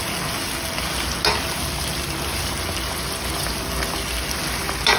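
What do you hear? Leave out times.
Shrimp in garlic sauce cooking gently in a nonstick frying pan, a steady soft sizzle, while a wooden spoon stirs them. The spoon knocks sharply against the pan several times.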